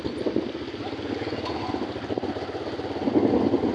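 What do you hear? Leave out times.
Motorcycle engine running while riding along, with wind rushing over the microphone.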